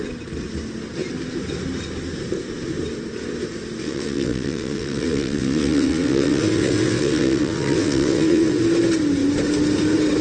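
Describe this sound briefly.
Mitsubishi L200 pickup's engine pulling under load up a steep, rocky off-road climb, its note rising and falling with the throttle.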